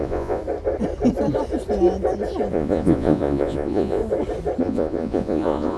Wonderful Model Trains in an Urban Garden
This front garden model train setup is stunning complete with station, different types of DB locomotives plus all the accompanying sounds. It attracts a small, but admiring, crowd of adults and children alike.
13 November 2011, ~16:00